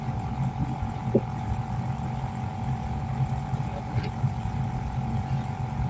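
Steady low background hum with a thin steady tone above it, and three faint, short clicks spread through it.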